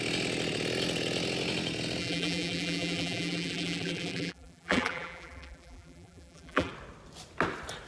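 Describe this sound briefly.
Stihl chainsaw idling.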